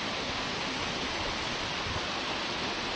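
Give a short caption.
Steady rushing of a waterfall and the stream below it, an even unbroken roar of falling water.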